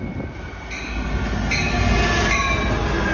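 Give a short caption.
Sound Transit Sounder commuter train passing close by at speed.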